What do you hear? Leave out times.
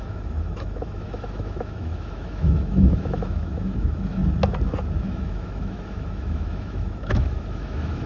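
Thunderstorm wind and rain heard from inside a car: a steady low rumble of wind buffeting, with scattered sharp ticks.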